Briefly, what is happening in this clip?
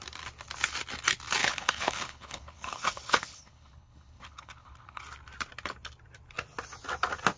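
A toy's clear plastic blister pack being torn and peeled open by hand, the thin plastic crinkling and crackling.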